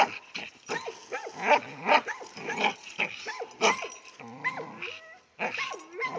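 Blue nose pit bull growling and giving short, sharp barks in irregular bursts while pulling hard in a tug-of-war, ending in a long, wavering growl.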